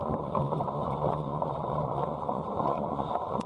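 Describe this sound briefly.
Wind rushing over the microphone while a cyclocross bike is ridden at race pace, with scattered sharp clicks and rattles from the bike over rough ground.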